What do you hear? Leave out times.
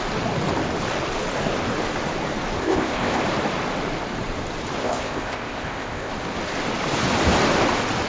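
Sea waves breaking and washing up over a shore of rounded stones.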